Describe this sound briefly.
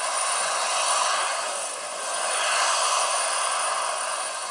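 Turbine-powered 1/6-scale RC Kaman K-Max model helicopter (Phal Power GP70 turbine, twin rotors) flying, with a steady high turbine whine over the rotor noise.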